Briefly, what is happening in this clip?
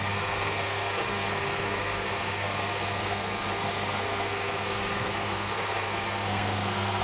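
Electric desk fan running: a steady whir over a low hum.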